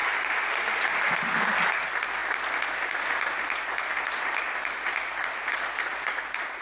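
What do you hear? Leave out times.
Audience applauding.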